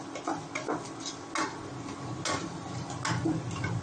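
Metal spoon knocking and scraping against the inside of a metal pressure cooker while vegetables and masala are stirred: irregular sharp clicks and taps, the loudest a little past halfway.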